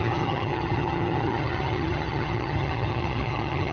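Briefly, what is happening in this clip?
JCB 3DX backhoe loader's diesel engine running steadily while the backhoe digs and loads soil.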